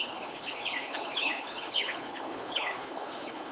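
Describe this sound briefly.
Many short bird chirps and twitters, the loudest sounds, over a steady hum of many bees working a flowering holly tree.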